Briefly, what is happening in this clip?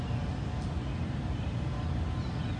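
Steady low background rumble.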